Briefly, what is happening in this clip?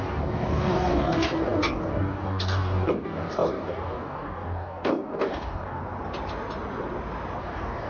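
Metal hooks and ratchets of tie-down straps clanking and clinking against a flatbed car trailer as the straps are handled, about ten sharp irregular knocks over a steady low rumble.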